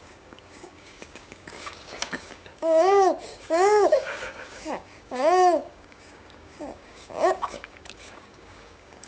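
Young baby cooing and laughing: three loud calls that rise and fall in pitch about two and a half to five and a half seconds in, followed by a few shorter, softer coos.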